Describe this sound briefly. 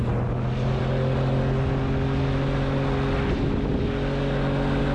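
Speed boat's outboard motor running at a steady cruising pitch, with water rushing along the hull and wind noise.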